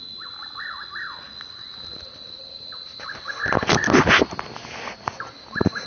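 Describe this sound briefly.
Night chorus at low level: a steady high-pitched insect trill.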